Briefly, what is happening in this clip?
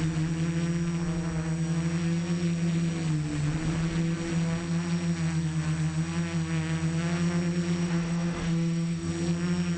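Electric motors and propellers of a home-built mini tricopter in flight, heard from on board as a loud, steady buzz.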